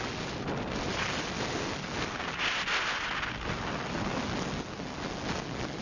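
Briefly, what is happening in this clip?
Steady rush of wind buffeting the microphone in flight, with a paramotor's two-stroke engine running underneath.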